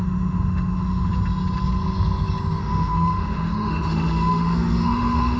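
2006 Honda S2000's 2.2-litre four-cylinder engine, stock exhaust and intake, heard inside the cabin at full throttle, its revs climbing from about 5,500 to over 7,000 rpm as the car accelerates.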